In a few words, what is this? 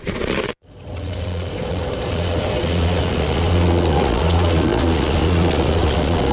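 grill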